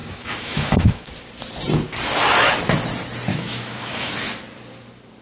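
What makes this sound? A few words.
rustling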